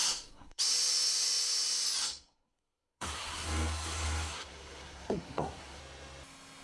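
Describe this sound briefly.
Power tools at work in a run of short clips.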